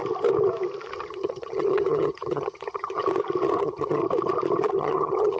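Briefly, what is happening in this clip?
Muffled underwater sound picked up by a submerged camera: a steady droning rush of water that swells and fades.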